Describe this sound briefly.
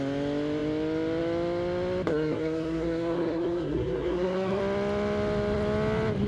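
MV Agusta Dragster 800 RR's three-cylinder engine through a Fresco Trio Corse exhaust fitted with its dB killer, heard from the rider's seat. The revs sag.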